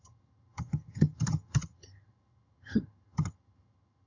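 Typing on a computer keyboard: a quick, irregular run of keystrokes through the first two seconds, then two more clicks about a second later.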